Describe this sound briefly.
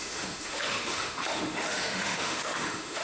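Water running from a bidet faucet into its ceramic bowl, with irregular splashing as a Rhodesian Ridgeback laps at the stream now and then.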